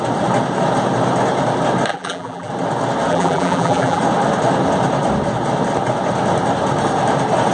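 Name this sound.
machine noise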